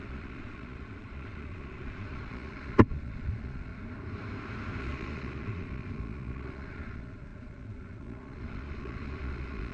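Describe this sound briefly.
Wind rushing over the microphone of a harness-mounted camera on a paraglider in flight.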